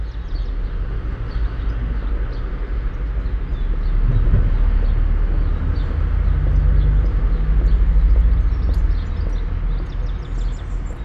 all the mornings of the ... - jun 1 2013 saturday 07:22